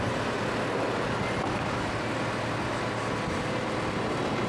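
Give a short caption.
Mobile crane's diesel engine running steadily while it lifts a trimaran.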